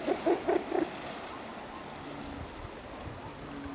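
Northern elephant seal calling: five quick, low pulses in just over a second, then steady surf and water noise.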